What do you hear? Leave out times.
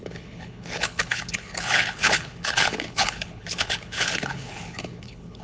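Spoon scraping and stirring shaved ice in a plastic cup.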